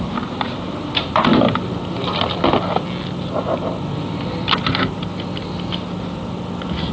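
Scattered small clicks and knocks of objects being handled, over a steady low hum that sets in about one and a half seconds in.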